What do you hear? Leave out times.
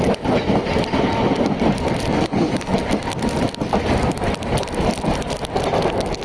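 Electric multiple unit (EMU) local train running at speed, heard from its open doorway: continuous wheel-and-track rumble with rapid clattering knocks and a dense rush of wind and rain.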